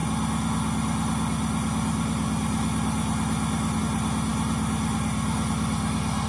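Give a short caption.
Freshly started GM LS-series V8 running with the hood open.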